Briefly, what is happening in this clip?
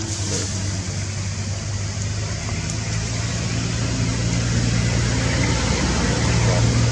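A steady low engine hum with a continuous hiss over it, slowly growing louder.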